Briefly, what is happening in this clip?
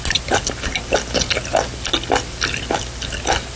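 Close-miked chewing of raw spoon worm (gaebul).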